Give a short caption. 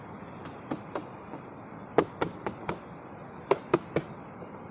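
Foam yoga mat being shaken out, flapping with sharp snaps in four quick groups of three or four, over a steady rushing background.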